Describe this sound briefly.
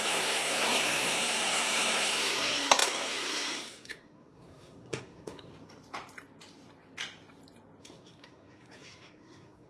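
Handheld hair dryer running with a steady hiss as hair is blow-dried.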